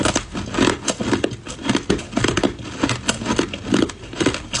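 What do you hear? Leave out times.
Ice being bitten and chewed: shaved ice and hard frozen ice discs crunching and cracking between the teeth in quick, irregular crunches.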